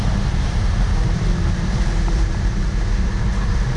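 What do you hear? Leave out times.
Ferrari 458 Italia's V8 engine cruising at highway speed, heard from inside the cabin along with steady road noise. The engine note drifts up and down in pitch a few times as the throttle changes.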